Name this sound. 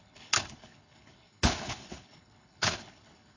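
machete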